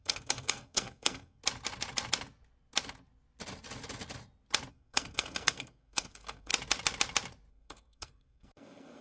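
Typewriter keys clacking in quick runs of strokes separated by short pauses, stopping about eight and a half seconds in.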